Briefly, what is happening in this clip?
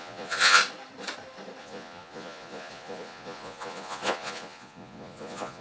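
Meat cleaver chopping through a whole fish onto a plastic cutting board.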